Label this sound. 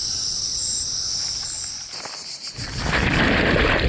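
insect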